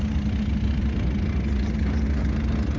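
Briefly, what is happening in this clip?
Race cars' engines running hard around the oval, loud and continuous, the pitch rising and falling as the cars accelerate and pass.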